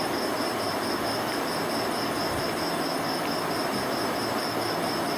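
Crickets chirping steadily in a quick, even, high-pitched pulse over a faint hiss.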